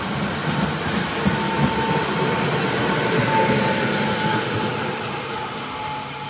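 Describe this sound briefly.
Electric multiple unit running past on the rails: a steady rumble of wheels with an electric hum over it, over the hiss of rain.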